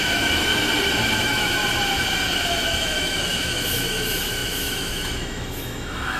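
Canada Line train pulling out of an underground station into the tunnel: steady high whines and a tone sliding down in pitch, fading away about five or five and a half seconds in as the train recedes.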